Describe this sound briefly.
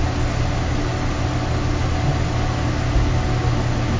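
Steady background noise: a low hum with an even hiss over it, unchanging, with no distinct events.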